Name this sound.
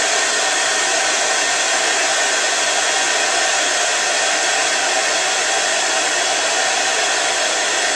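hair dryer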